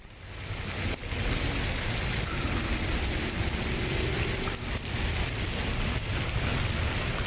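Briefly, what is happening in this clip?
Steady loud rush of a river in monsoon flood, its swollen water flowing fast, mixed with rain and a low rumble on the microphone. The noise drops out briefly a few times.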